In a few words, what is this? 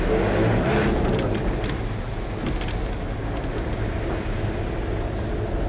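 car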